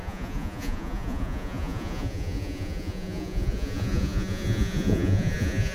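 Road traffic: motor vehicles running close by, the rumble growing louder in the second half as one draws nearer.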